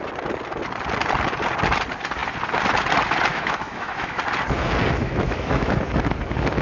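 Wind buffeting the microphone on the deck of a moving boat, over a steady rushing hiss of water. The low rumble of the buffeting drops away at the start and comes back about four and a half seconds in.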